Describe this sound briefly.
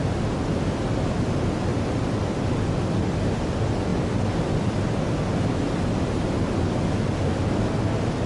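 Steady, loud rush of falling water from the Manavgat Waterfall: an even noise without a break.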